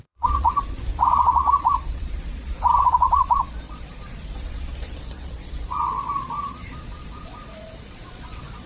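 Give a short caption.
Zebra dove (perkutut) singing: repeated bouts of quick, rolling staccato coos.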